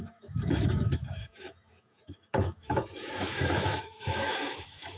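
Wooden egg trays being slid back into a homemade wooden incubator rack. Wood knocks on wood a few times, then from about two and a half seconds in there is a longer scraping rub.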